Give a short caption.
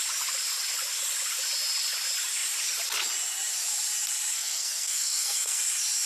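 Birds chirping and insects trilling in a fast pulsing rhythm.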